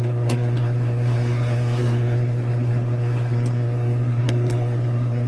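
Steady low machine hum, with a few faint metallic clicks as a pry bar shifts a Ford 8.8 differential carrier in its axle housing.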